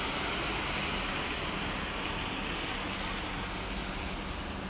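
Steady outdoor background noise: an even hiss with a low rumble underneath, fading slightly, with no distinct events.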